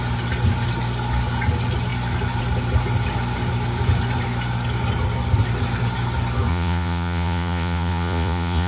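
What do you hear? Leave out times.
Water running steadily during an aquarium water change, fed from a tap by hose into the tank while a submersible pump drains it, with a steady low hum underneath.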